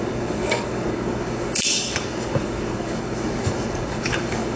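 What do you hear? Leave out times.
Scattered metallic clinks and taps as screws and small parts come off the steel case of a 1967 International pickup's AM radio and are dropped into a steel parts tray.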